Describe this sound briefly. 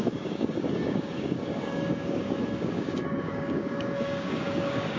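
Rhaetian Railway Ge 4/4 III electric locomotive No. 651 moving slowly through the yard.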